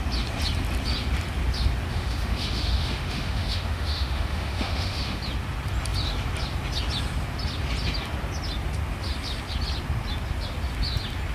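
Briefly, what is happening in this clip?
Small birds chirping, a busy stream of short high chirps, over a steady low rumble.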